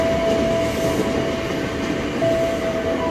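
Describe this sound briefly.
Tokyo Metro 6000-series electric commuter train running past and pulling away.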